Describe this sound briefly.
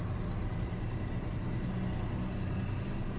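Dump truck engine running, heard from inside the cab as a steady low hum.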